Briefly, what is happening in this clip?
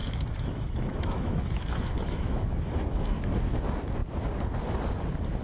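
Wind buffeting the microphone of a GoPro Hero 3 Black on a Bergamont BigAir 6.1 downhill mountain bike at speed, with the rumble of the tyres on a dirt singletrack and many short knocks and rattles from the bike over rough ground.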